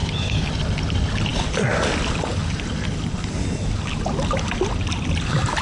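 Shallow creek water running steadily, with one brief louder noise about two seconds in and scattered small clicks.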